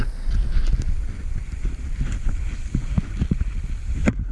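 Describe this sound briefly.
Wind buffeting the microphone of a body-worn camera while skiing downhill, a steady low rumble, with the skis scraping and hissing over the snow in several louder surges.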